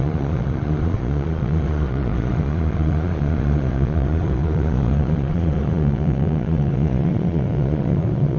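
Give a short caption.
Car wash tunnel dryer blowers, air-cannon style that the filmer takes for older Sonny's units, blowing air over the car and heard from inside the car: a steady, loud rush of air with a deep rumble.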